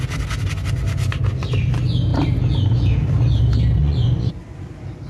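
A small brush scrubbing a plastic grinder housing in soapy water, in quick rapid strokes. From about two seconds in a small bird chirps over it, a run of short falling chirps. Both cut off abruptly near the end.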